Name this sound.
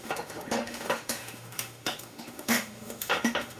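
toy parts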